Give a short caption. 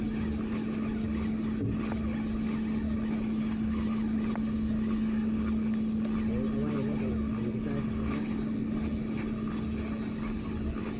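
Motorized banca's engine running steadily, a constant even hum, with a few short knocks on the boat.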